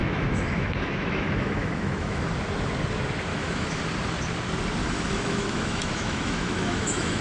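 Motorcycle engine idling close by, a steady low rumble, with a couple of faint clicks.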